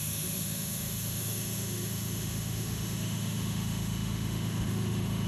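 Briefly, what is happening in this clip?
Flatbed tow truck's engine idling.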